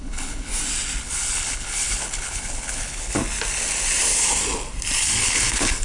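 Hot chocolate powder pouring from a paper sachet into a ceramic mug: a steady, sandy hiss that grows louder about four and a half seconds in.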